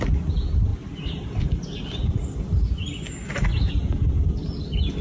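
Small birds chirping in short calls, repeated every second or so, over a low, uneven rumble.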